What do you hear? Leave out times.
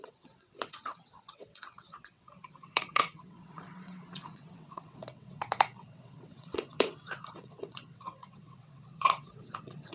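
A person chewing and biting a soft chocolate-coated treat close to the microphone, with many sharp, irregular wet mouth clicks.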